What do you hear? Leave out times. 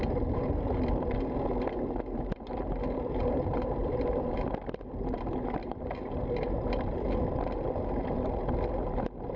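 Riding fast along a rough dirt trail: a continuous loud rumble of the ride with constant clattering and rattling as the machine jolts over the ground, briefly dipping a few times.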